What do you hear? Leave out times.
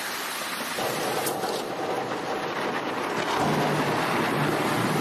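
Storm at sea from a film soundtrack.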